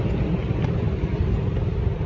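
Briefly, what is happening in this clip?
Miniature railway passenger carriages rolling along the track, a steady low rumble of wheels on rails that slowly fades as the train moves away.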